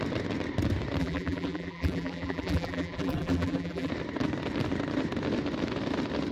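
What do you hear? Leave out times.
Fireworks display: an unbroken barrage of shell bursts, bang after bang in quick succession, with no pause.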